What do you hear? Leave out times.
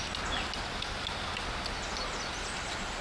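Steady outdoor river ambience: flowing water with a low wind rumble on the microphone.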